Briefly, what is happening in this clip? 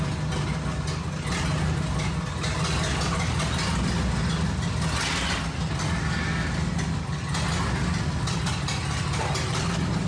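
An old Jeep CJ's engine running loud and uneven as the Jeep is driven.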